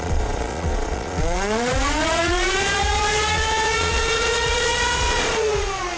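See-through Wankel rotary engine running at full throttle with a leaned mixture. Its high whine climbs steeply about a second in, holds at a peak near 27,000 rpm, then drops away about five seconds in. A low thump about twice a second runs underneath.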